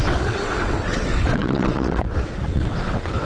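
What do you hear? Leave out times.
Mountain bike running fast down a dry dirt trail: tyre noise on the hardpack and the bike rattling and knocking over bumps, with wind on the microphone.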